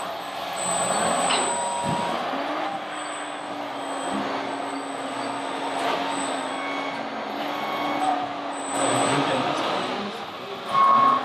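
Radio-controlled model construction machines working: a steady engine-like drone that dips in pitch twice, with a few short high beeps, the loudest near the end.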